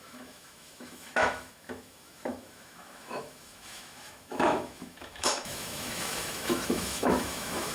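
Wooden knocks and clicks from working a small workbench's face vise, its screw and wooden chop being moved and handled. The loudest knock comes about one and a half seconds in, a longer scraping clunk about four and a half seconds in and a sharp click just after, then a few lighter taps.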